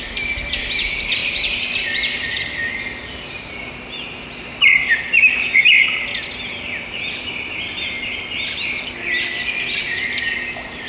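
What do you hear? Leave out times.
Birds chirping.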